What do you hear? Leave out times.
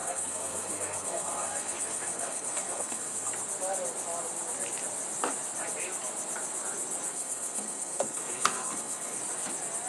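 Steady, high-pitched, finely pulsing chorus of insects. A few sharp knocks and clicks from stage equipment being handled cut through it.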